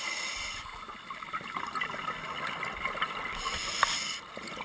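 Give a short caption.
Underwater recording of a scuba diver's regulator breathing.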